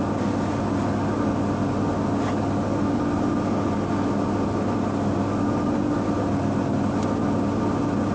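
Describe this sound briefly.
Steady hum of an idling vehicle engine, an even drone with several constant tones and no change in speed.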